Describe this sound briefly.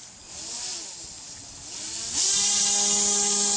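Homemade RC airboat's battery-powered electric motor and propeller: two short throttle blips that rise and fall in pitch.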